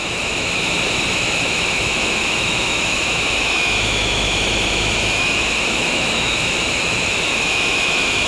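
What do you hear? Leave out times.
Electric motor and propeller of a GWS Slow Stick radio-control plane, heard through the onboard camera, giving a steady high whine.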